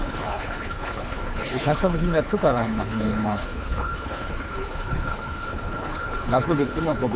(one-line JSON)
{"title": "Rong Mueang Rd, Khwaeng Rong Muang, Khet Pathum Wan, Krung Thep Maha Nakhon, Thailand - Taxistand am Huang Lampong-Bahnhof in Bangkok", "date": "2017-08-05 06:45:00", "description": "The atmosphere of traffic, people and the whistling of the taxi warden in the nicely reverberating front hall of the Huang Lampong train station in Bangkok, while waiting for the early morning train to Surathani to leave, my and my 2 sons with coffee, hot chocolate and pastry.", "latitude": "13.74", "longitude": "100.52", "altitude": "8", "timezone": "Asia/Bangkok"}